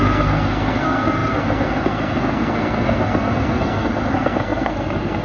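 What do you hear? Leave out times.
Cat D3K2 crawler dozer's diesel engine running under load as it pushes dirt.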